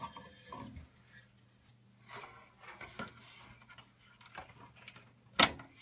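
PC power-supply cable plugs being worked loose from the motherboard: faint plastic scraping and rattling of the connectors and cables, with two sharp clicks about five and a half seconds in.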